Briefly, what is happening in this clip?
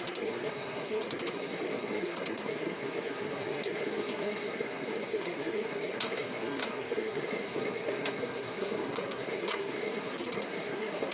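Long-handled ratchet clicking in short quick runs, with pauses between, as the oiled flywheel bolts are run down. Under it a steady background hum.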